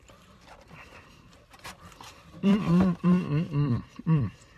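A man chewing a mouthful of sandwich, faint and soft at first. About halfway through he starts a run of short, pitched closed-mouth voice sounds, a string of 'mm' hums with his mouth full, which is the loudest thing here.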